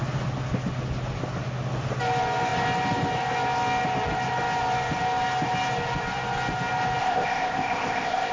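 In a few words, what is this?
train horn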